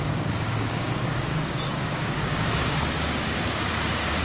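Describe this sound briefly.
A UD Quester truck's diesel engine runs as the loaded truck drives up a dirt road.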